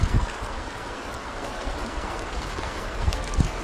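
Flowing river rushing steadily, with a few low thumps on the microphone about a third of a second in and twice a little past three seconds.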